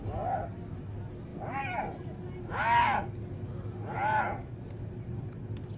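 A hyena giving four high, whining calls, each rising and then falling in pitch; the third is the loudest.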